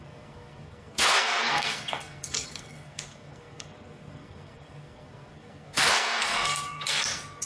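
Two shots from the homemade Krikit 25 .25 ACP self-loading pistol, about a second in and again nearly five seconds later. After each shot comes a short run of metallic clinks as the ejected brass case lands and bounces on the concrete floor, a sign that the pistol is firing and ejecting properly.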